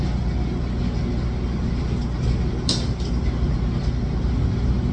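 Steady low hum, with a faint click near the start and a sharper click about two and a half seconds in.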